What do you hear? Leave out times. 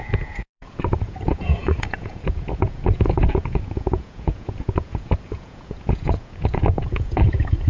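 Underwater handling noises: scattered clicks and knocks as a diver's hands work grey mullet onto a stringer line.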